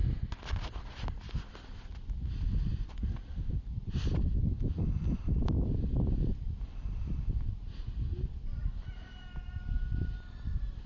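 Rifle firing .223 rounds: a loud shot near the end and a lighter sharp crack about three and a half seconds in. Wind rumbles on the microphone throughout.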